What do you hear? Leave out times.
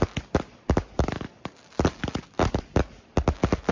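Consumer fireworks finale: 500-gram cakes and canister shells launching and bursting in a rapid, nearly continuous barrage of overlapping booms and crackle.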